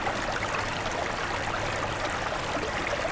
Fishpot Creek, Valley Park, Missouri, USA - Fishpot Creek
Water level was low so was able to get out on some rocks in the middle of the creek to make this ambient recording.